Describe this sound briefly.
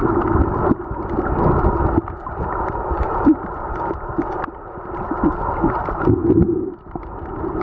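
Muffled underwater sound picked up through a camera's waterproof housing.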